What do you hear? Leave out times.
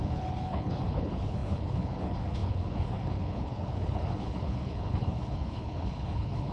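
Cabin noise inside a Kawasaki–CSR Sifang C151B electric train running on elevated track: a steady rumble of wheels on rail.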